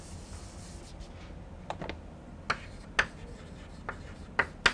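A faint chalkboard eraser wipes for under a second at the start. Then chalk writes on a blackboard in short taps and scratches, about seven ticks spread over the last three seconds.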